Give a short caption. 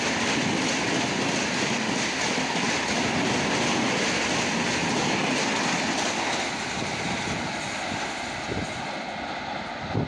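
Express passenger train, the 13258 Danapur–Anand Vihar Jansadharan Express, passing at speed.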